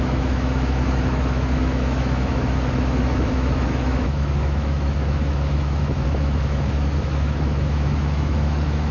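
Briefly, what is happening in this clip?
Isuzu 100 hp diesel inboard engine of a wasen fishing boat running steadily at high speed, with water rushing past the hull.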